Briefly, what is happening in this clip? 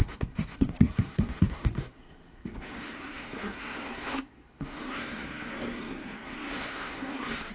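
Fingertips tapping and fingernails scratching on a cardboard shipping box. The taps come quickly and irregularly.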